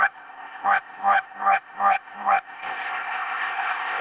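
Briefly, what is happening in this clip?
Short-reed Canada goose call blown in fast runs of short, sharp clucks and honks to draw a flock into the decoys, over a flock of geese calling.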